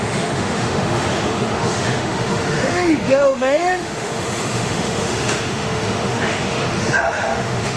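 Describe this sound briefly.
Radio-controlled off-road race cars running laps on an indoor dirt track: a steady mixed din of small motors and tyres echoing in a large hall, with voices talking over it.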